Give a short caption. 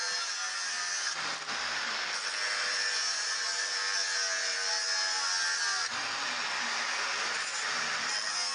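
Stick (arc) welding on a steel wheel: the electrode arc gives a steady crackling hiss.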